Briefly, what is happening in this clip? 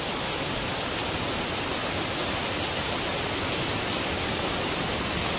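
Steady rushing of falling water from Wentworth Falls, slowly getting louder as the falls are approached, with a few small clicks.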